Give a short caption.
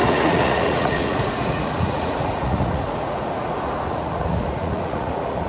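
East Rail Line electric multiple-unit train running past on curved track, a steady rumble of wheels on rail.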